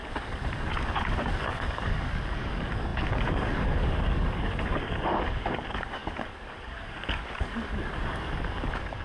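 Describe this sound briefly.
Wind noise on the microphone and tyre rumble of a mountain bike descending a dirt singletrack, surging and easing with speed. Scattered sharp clicks and knocks come from the bike rattling over rocks and roots.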